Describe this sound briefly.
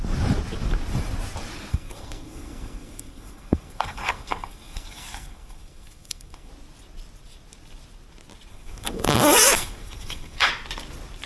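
Plastic cable ties being pulled tight.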